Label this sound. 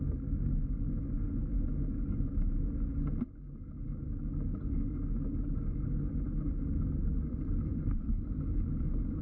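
wind noise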